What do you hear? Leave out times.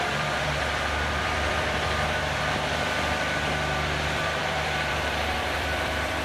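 A KiHa 40-series diesel railcar pulling out of the station.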